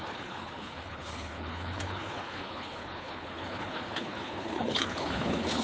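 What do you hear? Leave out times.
Tatra 8x8 trial trucks' diesel engines working under load on a steep, rutted off-road climb, the engine note rising and falling.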